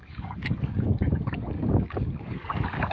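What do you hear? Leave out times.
Pond water sloshing and swirling around a man wading waist-deep through weeds, with wind rumbling on the microphone and small splashes and clicks.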